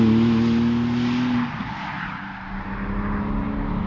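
Porsche Cayman GTS 4.0's naturally aspirated 4.0-litre flat-six driving away after a pass-by. Its engine note holds a steady pitch while fading, then drops off sharply just under two seconds in, leaving faint road and wind noise.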